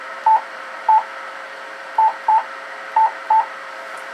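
Six short beeps of one steady pitch, a pair about a second in, then two quick pairs, from a transceiver's Morse (CW) keying sidetone as it drives a Ten-Tec Titan II 416 linear amplifier. Under them runs the steady whir of the amplifier's cooling blower.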